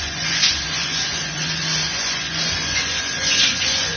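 Steady hiss of water spraying from the handheld shower head of an electric instant water heater.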